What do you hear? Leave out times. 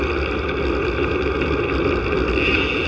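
Steady wind rumble and tyre-on-tarmac noise on a bicycle-mounted camera riding along a paved road.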